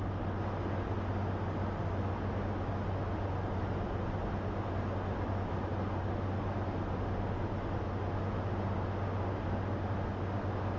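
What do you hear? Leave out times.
Caterpillar motor grader's diesel engine running at a steady speed, a constant low drone with no change in pitch or load.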